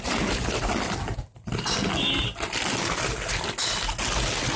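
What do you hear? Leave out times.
Crinkling and rustling of thin clear plastic packaging as sealed polyester curtains are handled and lifted.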